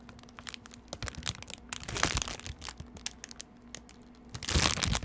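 Soft rustling and crinkling of packaging, in scattered small crackles that pick up about halfway and again near the end, as the felt letters of a letter-board kit are handled.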